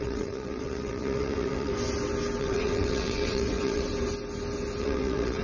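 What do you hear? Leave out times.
Airbrush hissing as paint is sprayed, pausing briefly now and then when the trigger is let off, over a steady hum.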